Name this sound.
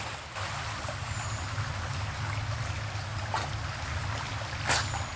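dog swimming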